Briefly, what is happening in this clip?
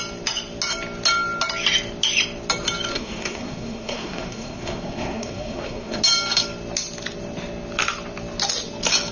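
Metal spoon clinking and scraping against a plate while eating, in many short, irregular clicks, over a steady low hum.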